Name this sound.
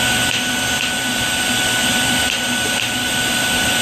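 TIG welder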